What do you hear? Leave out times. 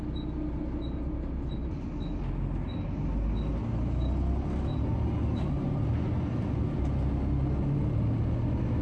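Volvo B7TL double-decker bus heard from inside the passenger saloon.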